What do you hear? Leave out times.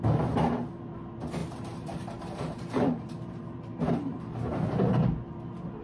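Rummaging through a refrigerator's bottom freezer: a run of knocks and thuds from frozen packages and the freezer door.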